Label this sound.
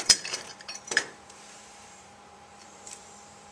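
filter drier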